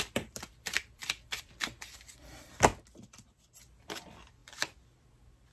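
Deck of tarot cards shuffled overhand by hand: an irregular run of sharp card clicks and slaps, about three or four a second, the loudest about three seconds in, stopping about five seconds in.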